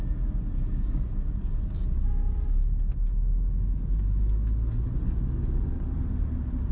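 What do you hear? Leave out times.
1997 Honda Civic's 1.4-litre four-cylinder petrol engine and road rumble heard from inside the cabin while driving.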